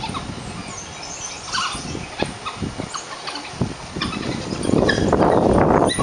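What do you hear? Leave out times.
A pack of African wild dogs (painted dogs) rough-housing and calling to one another.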